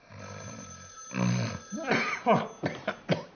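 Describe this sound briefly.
A man snoring.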